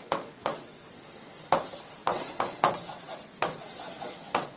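A pen writing on the screen of an interactive display board: irregular light taps and short scratchy strokes as words are written out.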